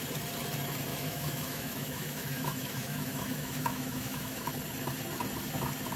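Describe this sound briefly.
Mini meat grinder running with a steady low hum as it grinds candy-coated chocolates, with scattered small cracks and clicks.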